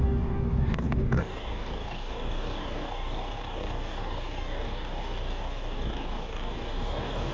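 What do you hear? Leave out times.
Kioti RX7320 tractor's diesel engine running as the tractor is driven.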